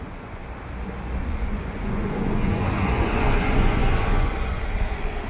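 Road traffic running past on a city street, its noise swelling to a peak about three to four seconds in and then easing off.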